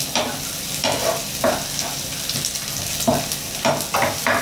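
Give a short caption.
Wooden spatula stirring dried shrimp in a speckled non-stick wok, with quick repeated scrapes and knocks against the pan. Under them the shrimp sizzle in a tablespoon of oil as they toast.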